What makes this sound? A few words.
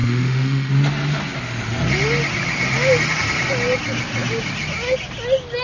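SUV engine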